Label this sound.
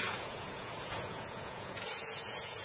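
hiss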